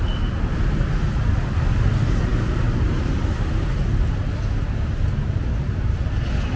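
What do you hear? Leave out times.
Steady road traffic noise from a busy city street.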